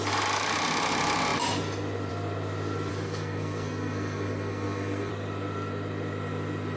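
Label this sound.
overlock machine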